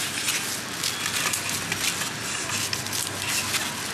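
Kitchen scissors snipping food and plastic-gloved hands handling it, a run of irregular short clicks and crackles over a steady background of street noise.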